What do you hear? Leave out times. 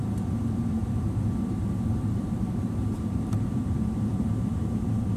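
Steady cabin hum inside a Boeing 777-300ER on the ground, its GE90 engines at idle, with a couple of faint steady whines over a deep drone. The sound does not build, so this is idle thrust while taxiing or holding, not the takeoff roll.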